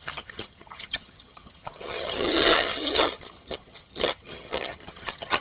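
Close-miked eating of mulhoe, cold raw-fish soup with vegetables, pear and thin noodles: many small crisp crunches and wet mouth clicks of chewing. About one and a half seconds in comes a louder slurp of noodles that lasts about a second and a half.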